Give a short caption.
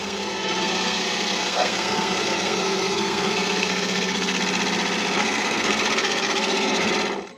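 A bowl gouge cutting into spinning monkey puzzle wood on a Laguna 1836 wood lathe: a steady, loud hiss of the cut over the hum of the running lathe.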